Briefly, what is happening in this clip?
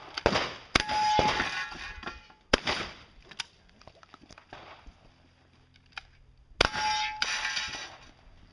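A side-by-side double-barrel shotgun fired again and again at steel targets.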